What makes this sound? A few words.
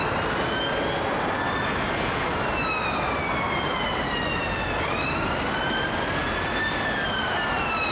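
siren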